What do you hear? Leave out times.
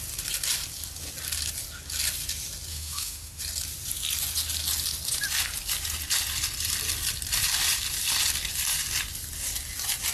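Dry fallen leaves crackling and rustling in irregular bursts as macaques forage and move through the leaf litter, with a few louder crunches.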